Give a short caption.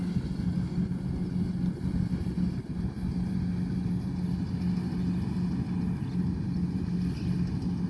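Tracked rice combine harvester running steadily as it harvests, its engine a constant, unchanging drone.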